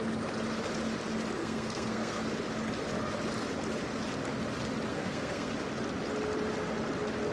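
Passing Great Lakes cargo ship: a steady low hum over a constant rush of river water and wind, with a second, higher hum joining near the end.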